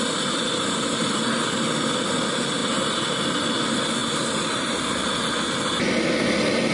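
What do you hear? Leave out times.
Gas torch flame burning as a loud, steady rushing noise while it heats the copper refrigerant lines at a refrigerator compressor to unsolder them.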